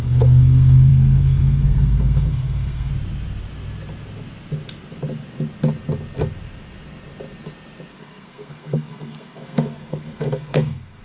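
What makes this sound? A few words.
parts box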